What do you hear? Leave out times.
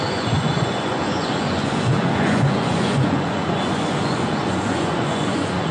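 Indistinct murmur of distant voices over a steady background hum.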